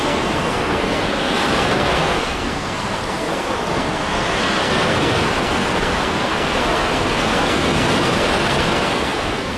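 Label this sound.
ocean surf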